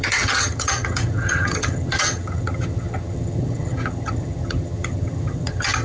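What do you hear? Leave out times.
Small diecast metal model cars being handled: scattered light clicks and taps of their metal and plastic parts.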